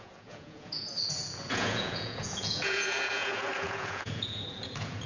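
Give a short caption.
Basketball game sounds in a reverberant school gym: sneakers squeaking on the hardwood court and a ball bouncing.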